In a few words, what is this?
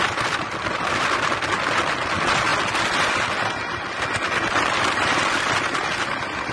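road traffic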